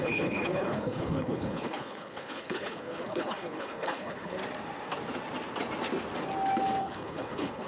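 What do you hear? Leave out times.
Vintage passenger coaches of a heritage train rolling slowly past, their wheels clicking and knocking irregularly over the track, with a few brief squeaks from the wheels.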